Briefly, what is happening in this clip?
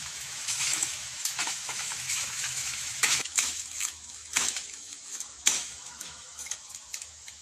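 Machete chopping into rattan stems.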